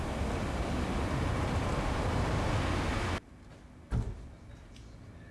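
Loud, steady street traffic noise that cuts off abruptly a little over three seconds in, leaving a much quieter street ambience with a single sharp knock shortly after.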